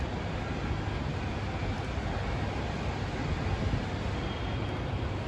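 Steady low rumble of city road traffic, an even noise with no distinct events.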